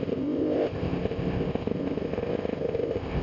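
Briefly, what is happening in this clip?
Motocross dirt bike engine heard up close from a bike-mounted camera, revving hard and falling back again and again as the rider opens and closes the throttle and shifts gears around the track.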